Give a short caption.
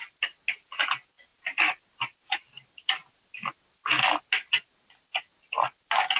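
Typing on a computer keyboard: irregular light key clicks, some in quick runs and others spaced apart.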